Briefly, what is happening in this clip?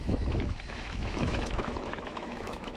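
Mountain bike ridden fast over a rough dirt trail: tyre noise and a constant clutter of small rattles and knocks from the bike.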